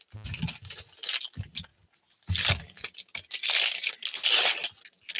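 Trading card packaging being torn open and crinkled: several short rips of wrapper, heaviest in the second half, with light knocks of handling.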